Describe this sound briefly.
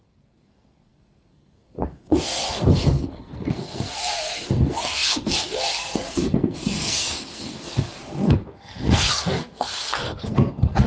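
Hands rubbing and pressing on the inflated PVC tube of a Fishman 350 inflatable boat.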